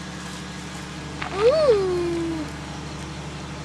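Steady drone of a generator supplying electricity, a low hum with a fast even pulse. About one and a half seconds in, a single drawn-out voiced call rises and then slides down in pitch over about a second.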